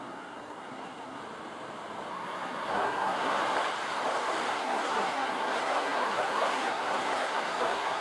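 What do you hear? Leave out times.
Kintetsu limited-express electric train running into a station.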